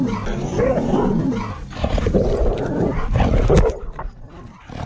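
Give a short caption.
Dogs growling, with wavering growl-howls, during a rough play-fight between a pit bull and a husky close to the microphone.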